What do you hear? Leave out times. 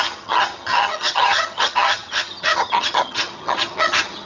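A flock of flamingos calling: a constant din of short, overlapping honks.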